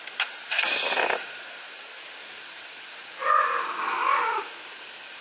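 Scottish fold cat meowing: one drawn-out, wavering meow of about a second starting about three and a half seconds in, and another starting right at the end. About a second in there is a short noisy burst with a couple of sharp clicks.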